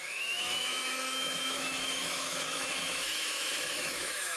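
Electric hand mixer with twin wire beaters whipping heavy cream toward firm peaks in a stainless steel bowl. The motor whine rises as it is switched on, runs steadily, and falls away as it winds down near the end.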